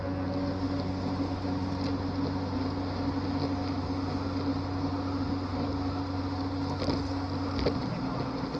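Wind rushing over the microphone and tyre noise from a road bike riding at speed in a group, with a steady low hum that fades about seven and a half seconds in.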